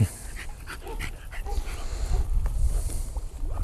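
An American bully puppy lapping and splashing at pond water with her muzzle, giving a run of short irregular wet sounds.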